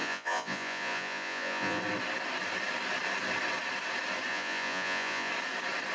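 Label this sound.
radio static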